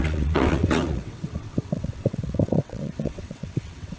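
A brief rustle at the start, then a run of faint, irregular soft knocks and thumps: people shifting and handling things on a wooden staircase.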